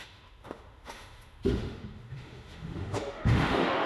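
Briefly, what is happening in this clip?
A heavy wooden stair section thrown down onto a concrete floor.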